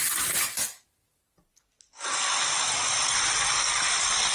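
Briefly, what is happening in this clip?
Small toy cars clattering along plastic Hot Wheels track, with rattling and many sharp clicks and clinks.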